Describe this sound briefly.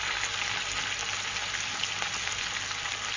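Chopped tomatoes frying in hot oil with browned onions, cumin and ginger, a steady crackling sizzle as the tomatoes are fried down for the masala.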